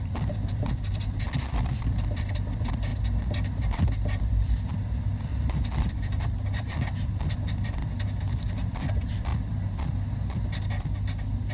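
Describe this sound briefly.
Fine-tip marker pen writing Chinese characters on paper: many short scratches of the tip, stroke after stroke, over a steady low hum.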